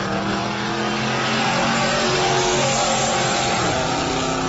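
Two V8 muscle cars, a 1970 Plymouth Duster 340 among them, racing side by side at full throttle down a drag strip, their engine notes climbing in pitch as they pull away.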